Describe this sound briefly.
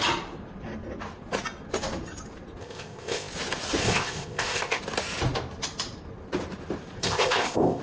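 Unpacking and handling noise: irregular clicks and rustles of a cardboard box being opened and a monitor pulled from its plastic bag and foam packing, with a few louder knocks as parts are handled and set down.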